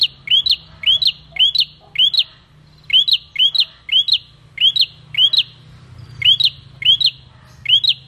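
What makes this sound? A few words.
tailorbird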